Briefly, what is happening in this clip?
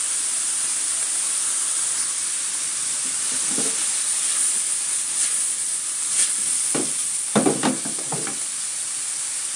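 Shrimp with chilies and sliced shallots sizzling in a wok, a steady frying hiss.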